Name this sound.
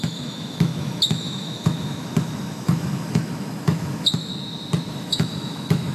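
basketball dribbling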